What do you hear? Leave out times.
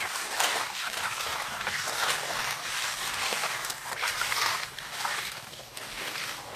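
Bare hands scooping and churning through shallow muddy water.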